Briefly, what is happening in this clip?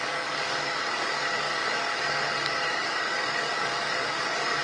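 A 2001 Ford F-150's 4.2-litre V6 idling just after a cold start, at a raised cold-start idle that eases slightly.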